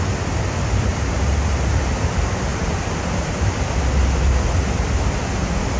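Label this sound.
noise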